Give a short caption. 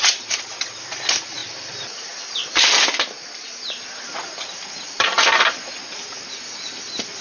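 Machete chopping and splitting green bamboo on a wooden log: irregular sharp chops, sometimes in quick runs, over a steady high buzz of insects.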